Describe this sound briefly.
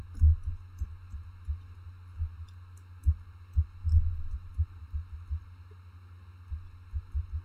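Irregular soft low thumps with faint clicks from a stylus tapping and writing on a drawing tablet, carried into the microphone, over a steady low electrical hum.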